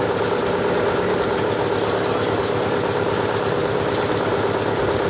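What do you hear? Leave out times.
Single-seat gyrocopter's engine and pusher propeller running.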